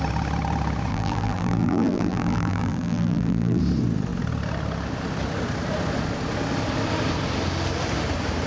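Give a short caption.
TechArt Magnum (tuned Porsche Cayenne) engine revved through its quad-tip exhaust. There are two quick blips of the throttle.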